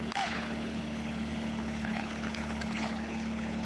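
Portable fire pump engine running at a steady idle. A sharp crack comes just after the start, with scattered knocks and shouts over the hum.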